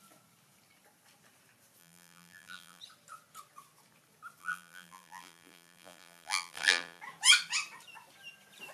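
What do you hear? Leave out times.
Puppies whimpering and squealing in short high-pitched calls.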